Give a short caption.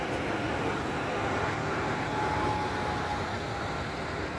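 Older articulated high-floor tram rolling past on street track: a steady rumble of wheels on rails with a faint high tone now and then.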